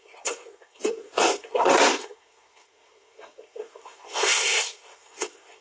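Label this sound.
footsteps on mat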